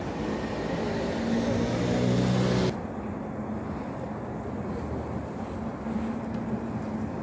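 Outdoor engine drone from a motor vehicle, growing louder until it cuts off abruptly about two and a half seconds in. A quieter steady traffic-like background follows, with a low engine hum coming back near the end.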